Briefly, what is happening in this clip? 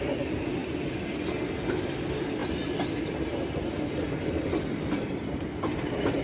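ER2K electric train approaching and passing close by, its wheels clicking over the rail joints.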